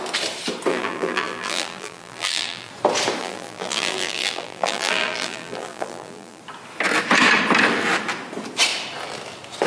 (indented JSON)
{
  "title": "Domplatz, Salzburg, Österreich - empty dome",
  "date": "2020-04-23 13:05:00",
  "description": "walk into the empty dome salzburg to ligth a candle",
  "latitude": "47.80",
  "longitude": "13.05",
  "altitude": "433",
  "timezone": "Europe/Vienna"
}